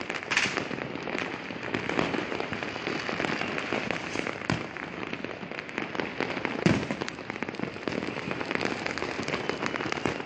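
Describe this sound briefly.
Fireworks and firecrackers going off all around in a dense, continuous barrage of pops, bangs and crackling.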